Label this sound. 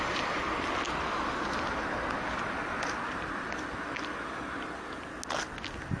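tractor engine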